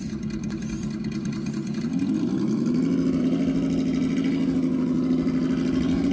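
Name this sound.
RC sound module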